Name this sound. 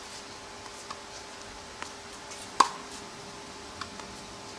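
tennis racket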